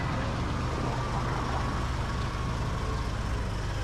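Heavy diesel engine running at a steady low drone.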